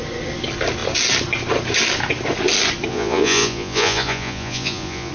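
A taster sipping red wine and slurping it, with about four short hissing slurps and quiet swishing between them as air is drawn through the wine in the mouth.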